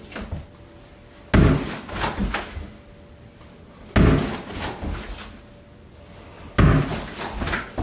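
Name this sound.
tennis ball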